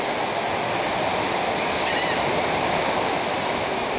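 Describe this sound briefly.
Steady rush of Gulf surf breaking along the beach, heard from high above the shore.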